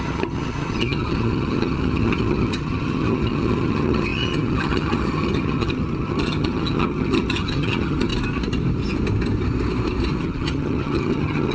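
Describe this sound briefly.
Liebherr R 930 crawler excavator travelling on its steel tracks: a steady, loud diesel engine rumble with frequent short clicks and clanks from the track links.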